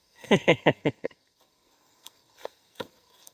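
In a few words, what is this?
laughter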